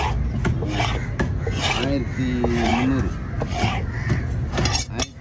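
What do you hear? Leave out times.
Large fish-cutting knife scraping and chopping on a wooden log block and fish flesh, in a quick, irregular run of short scraping strokes.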